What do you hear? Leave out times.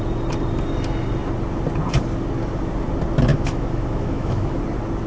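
Plastic clicks and knocks of a smartphone being handled and pressed into a rear-view-mirror phone holder's spring clamp.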